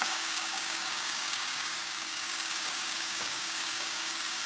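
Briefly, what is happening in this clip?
Diced ham and vegetables frying in a ceramic-coated pan.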